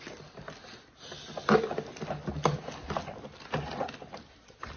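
Hard plastic toy parts clicking and knocking irregularly as hands work a plastic packaging insert out of a toy hauler's trailer, with the loudest knock about one and a half seconds in.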